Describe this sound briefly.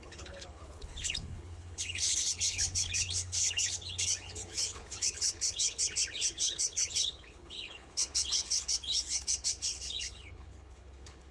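Budgerigars chirping: scattered short chirps.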